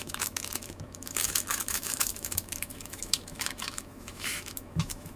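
Gloved hands flicking through and sorting a stack of trading cards: quick papery clicks and rustles, with a few soft low knocks about four and a half seconds in as cards are set down on the mat.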